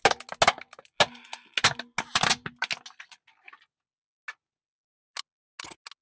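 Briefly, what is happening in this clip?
Hard plastic toy race car cracking and snapping as a car tyre rolls onto it.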